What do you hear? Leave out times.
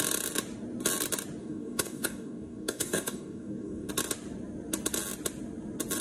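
MIG welder arc crackling in short on-off bursts while stitch-welding a replacement steel sill onto a car body.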